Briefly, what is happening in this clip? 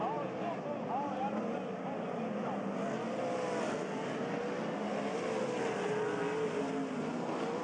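A field of winged sprint cars' V8 engines racing, several engines at once rising and falling in pitch as they throttle on and off through the turns.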